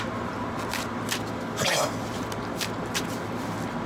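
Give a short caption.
A deck of tarot cards being shuffled by hand: scattered soft clicks and slaps of the cards.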